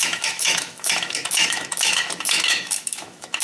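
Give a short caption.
Ratcheting spanner clicking rapidly as a nylon-insert lock nut is run down a clutch master cylinder mounting bolt on a Land Rover pedal box.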